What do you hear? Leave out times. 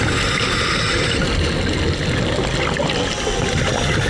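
Underwater sound from a scuba dive.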